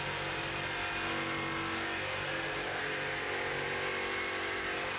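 A steady mechanical drone, like an engine or machine running, with several held tones over an even hiss and no change in pitch or level.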